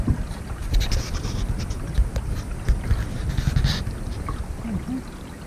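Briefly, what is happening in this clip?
Canoe being paddled on a lake: paddle strokes swishing and dripping in the water, with scattered small splashes over a steady low rumble.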